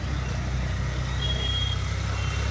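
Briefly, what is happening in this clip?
A heavy engine idling.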